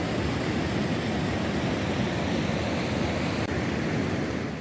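Floodwater rushing over a breached road, a steady, loud noise of flowing water that cuts off abruptly at the end.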